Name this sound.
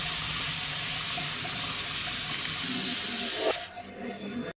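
water tap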